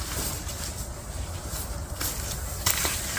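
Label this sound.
sleeping bag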